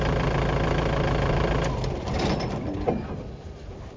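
An engine idling steadily, then cutting out about two seconds in.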